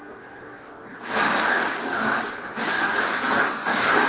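Rustling and crinkling of trading-card packaging being handled close to the microphone as a new box of cards is opened, starting about a second in and coming in uneven surges.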